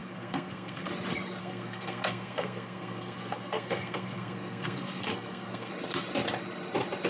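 Chef's knife slicing a grilled beef roast on a plastic cutting board: about ten sharp, irregular knocks as the blade strikes the board through each cut. A steady low hum runs underneath.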